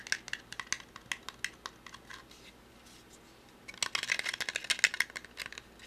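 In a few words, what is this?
tapping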